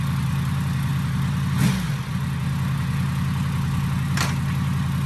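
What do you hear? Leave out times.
Yamaha MT-10 crossplane inline-four idling.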